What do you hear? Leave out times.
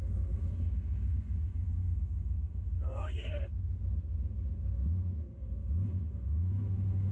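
Heard from inside the cabin.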